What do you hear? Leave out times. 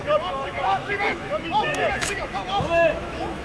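Indistinct shouts and calls of players and spectators at a football pitch.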